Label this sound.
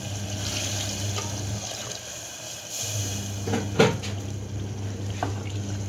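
pouring water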